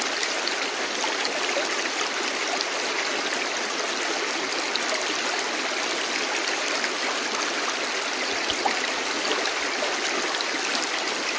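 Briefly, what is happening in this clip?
A brook flowing: a steady, even rush of running water.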